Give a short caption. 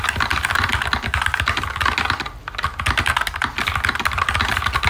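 NuPhy Air60 low-profile mechanical keyboard with tactile brown switches being typed on. A few scattered key clicks come first.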